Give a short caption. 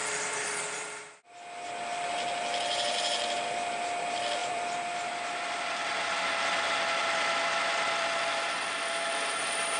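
Colchester 1800 manual lathe running steadily while cutting Delrin, with a steady whine.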